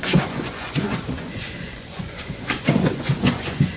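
Puppies scrambling in and around a plastic toddler tunnel: faint scattered taps and soft bumps of paws and claws on hard plastic and carpet, a little busier near the end.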